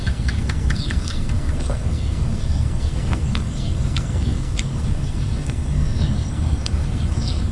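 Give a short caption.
Outdoor ambience.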